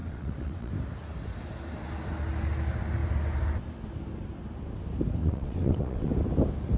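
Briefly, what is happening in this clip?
Outdoor ambience: wind buffeting the microphone over a steady low rumble.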